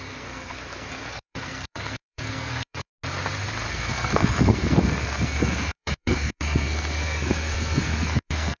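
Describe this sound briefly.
Moving car's engine drone and road noise on a rough dirt track, steady and low-pitched with rumble from the road surface.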